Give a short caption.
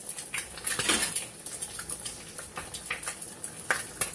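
Metal spoon clinking and scraping against a saucepan while stirring seasoning into boiling ramen broth: irregular light clicks over a soft, steady frying sizzle.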